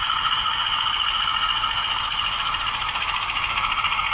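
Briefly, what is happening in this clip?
Model Class 20 locomotive's DCC sound decoder playing a diesel engine sound through the model's small loudspeaker as the loco runs. The sound is a steady, fast, rattly beat that is thin, with no low end.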